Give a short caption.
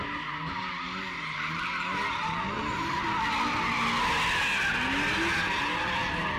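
A car drifting: tyres squealing continuously while the engine revs rise and fall beneath.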